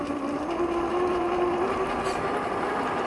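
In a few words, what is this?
RC car motor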